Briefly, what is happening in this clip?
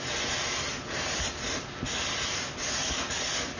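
Felt-tip marker nib scratching across paper in runs of quick back-and-forth colouring strokes, with short pauses between runs.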